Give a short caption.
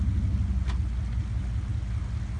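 Dodge Ram 2500 pickup's engine running low and slow as the truck crawls over rocks.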